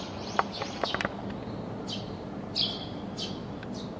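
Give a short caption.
Eurasian tree sparrows chirping.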